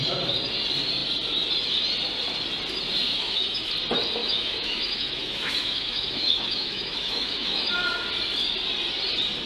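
Many caged zebra finches calling at once in a dense, steady, high chatter, with a couple of faint knocks.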